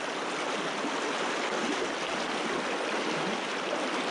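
Steady rushing of a flowing river, an even sound of running water.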